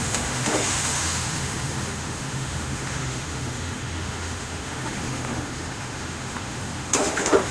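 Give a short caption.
Curd-and-eggplant curry sizzling in an aluminium kadai, the sizzle slowly dying down as the gas is turned down to a simmer.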